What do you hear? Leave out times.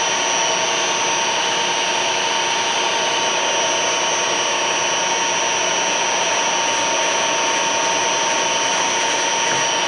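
Sharp LMV50 vertical milling machine running steadily, its spindle drive giving an even whine with several fixed high tones, while drilling holes in a brass vise jaw.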